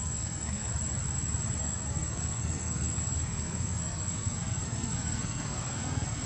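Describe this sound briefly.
Steady outdoor background noise: a low rumble and hiss, with a constant high, thin whine over it.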